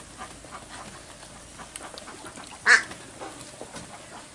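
A penned flock of brown domestic ducks quacking: soft scattered quacks throughout, with one loud quack about three seconds in.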